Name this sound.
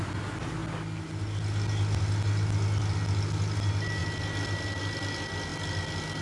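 car engine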